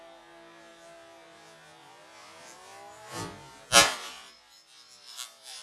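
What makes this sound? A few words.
mallet impact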